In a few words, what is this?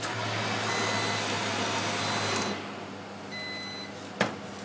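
oven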